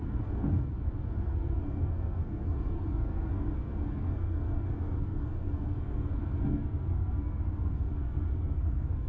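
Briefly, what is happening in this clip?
Light rail train running along the track.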